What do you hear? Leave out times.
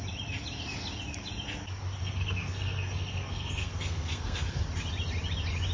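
Outdoor summer ambience.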